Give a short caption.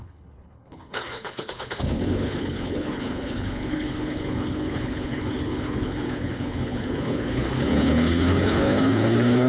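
A 2021 Jeep Renegade's four-cylinder engine is cold-started.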